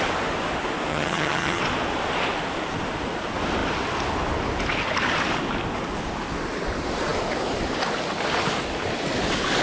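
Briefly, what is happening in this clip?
Sea water sloshing and surf washing around a camera held at the water's surface as a bodyboarder paddles out through whitewater. The sound is a continuous, dense churning that rises and falls with the water.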